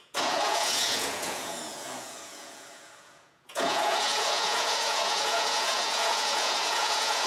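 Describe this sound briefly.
Rebuilt 350 small-block Chevrolet V8 cranked on its starter in attempts to start it.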